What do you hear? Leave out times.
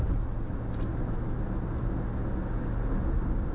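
Steady road noise inside a car cruising on a freeway: a low hum from the engine and from tyres on wet pavement.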